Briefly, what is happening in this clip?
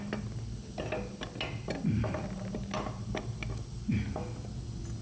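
Metal clicks and clinks of pliers and steel parts against the clutch bellhousing as the clutch release lever and thrust bearing are worked into place by hand.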